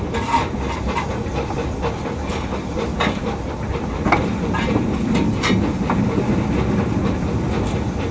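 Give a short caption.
Narrow gauge steam train under way: a steady rumble of wheels on track with irregular clicks and knocks from the rail joints and a hiss of steam.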